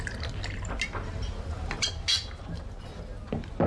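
Whiskey poured from a bottle into a shot glass, a trickle with small clicks and a couple of short clinks about halfway through. A sharp knock near the end is the loudest sound.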